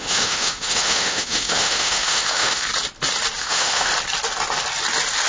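Aluminium foil crinkling and crumpling as hands fold and press it around a parcel of food, with two short pauses.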